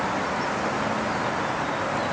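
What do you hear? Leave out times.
Steady rush of road traffic noise.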